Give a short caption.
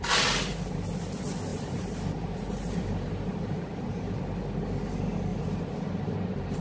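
Steady low hum of room background noise.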